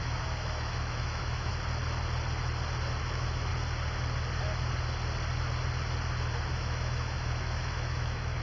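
Off-road vehicle engine idling steadily, a low hum under a constant hiss.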